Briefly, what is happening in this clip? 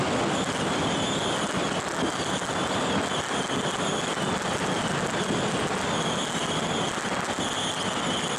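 Strings of firecrackers going off continuously in a dense, unbroken crackle.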